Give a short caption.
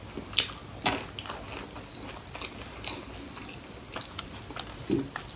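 A person chewing and biting fried food close to the microphone, with irregular crisp crunches and wet chewing sounds.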